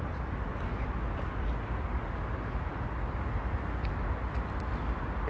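Steady outdoor background noise: a low rumble with hiss over it, and a few faint short high chirps or clicks in the second half.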